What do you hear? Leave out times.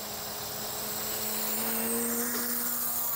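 Radio-controlled aerobatic biplane's motor droning in flight.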